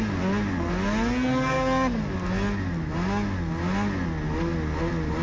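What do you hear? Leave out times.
Snowmobile engine running hard at high revs, its pitch rising and dipping as the throttle changes.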